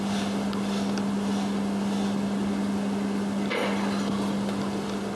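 A steady low hum under quiet handling noises, with one brief knock and rattle about two-thirds of the way in as a compression tester's brass adapter is handled and fitted into a spark plug hole.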